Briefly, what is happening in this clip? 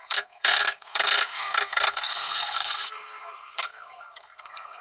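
Steel chisel paring and a hand file rasping across softwood end grain, in separate bursts of short scraping strokes.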